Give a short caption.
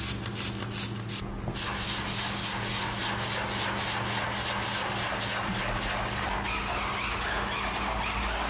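Brushes scrubbing a foam-covered car wheel and tyre.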